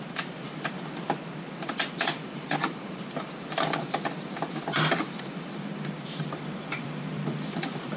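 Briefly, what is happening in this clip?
Scattered light plastic clicks and taps as a trim piece on a C4 Corvette's inside door panel is worked loose by hand.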